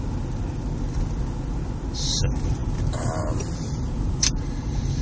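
Steady low road and engine rumble inside the cabin of a 2002 Subaru Outback, its 2.5-litre flat-four coasting off the throttle with revs falling as the car slows. There is a brief hiss about two seconds in and a sharp click near the end.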